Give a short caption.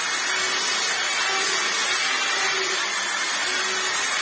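Corded electric orbital sander with a round sanding disc running against a wooden door, a loud steady whirring hiss.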